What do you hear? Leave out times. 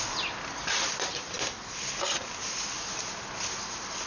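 Handling noise from an old Optimus 415 paraffin blowtorch being stripped of the cord wrapped round it: irregular clicks, taps and rustles of metal parts and string being worked by hand and with side cutters.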